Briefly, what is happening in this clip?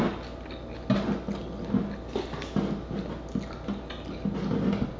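Close-up mouth sounds of people eating fried frog legs.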